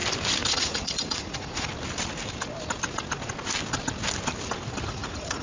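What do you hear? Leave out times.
Garden hoe chopping into dry, crumbly soil to dig a planting hole, each stroke a sharp crunchy hit with grit and clods scattering.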